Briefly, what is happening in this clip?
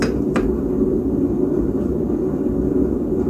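Pencil drawing lines along a steel ruler on paper: faint scratching strokes.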